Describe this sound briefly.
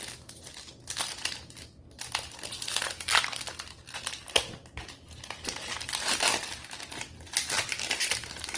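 Foil wrapper of a Pokémon booster pack crinkling as it is handled and torn open.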